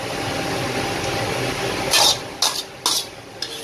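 Metal ladle knocking and scraping against a steel wok after serving soup: three sharp clanks starting about two seconds in, the first the loudest, over a steady background hiss.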